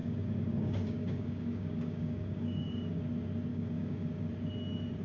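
Steady low hum inside a standing Bombardier 4200-series tram, from its onboard electrical and ventilation equipment, with two short high beeps about two seconds apart in the second half.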